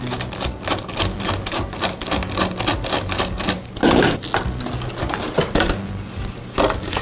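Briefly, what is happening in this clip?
Worm-drive hose clamp being unscrewed with a screwdriver: a fast run of light clicks as the screw turns against the slotted band.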